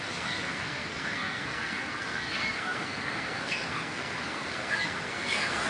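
A flock of birds giving many short, overlapping calls over a steady rushing background.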